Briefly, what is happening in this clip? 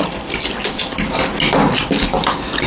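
Metal forks clinking and scraping on plates in many short, irregular clicks, with noodles being slurped and eaten.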